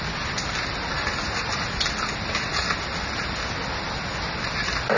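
Mostly quiet room tone while a carton of cream is emptied into a blender jar, with a few faint soft clicks. A short, sharp sound comes about five seconds in.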